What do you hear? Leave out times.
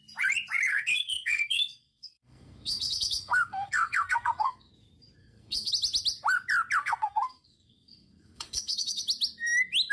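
White-rumped shama singing.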